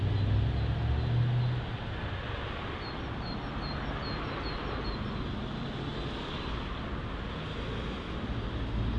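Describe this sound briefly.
Street traffic: cars passing one after another, tyre and engine noise swelling and easing.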